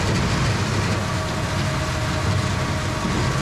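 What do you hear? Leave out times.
Farm tractor engine running steadily and loudly, with a deep, even engine note and a faint whine above it.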